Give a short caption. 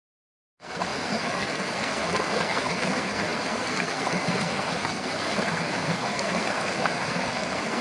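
Small mountain stream running over rocks and a low cascade, a steady splashing rush of water.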